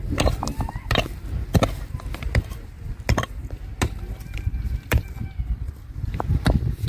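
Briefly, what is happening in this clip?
A small wooden-handled hand hoe chopping into stony soil.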